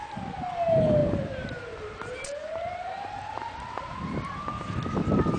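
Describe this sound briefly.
An emergency vehicle's wailing siren.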